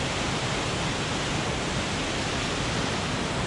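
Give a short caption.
Waterfall in high snowmelt flow: a loud, steady rush of falling water.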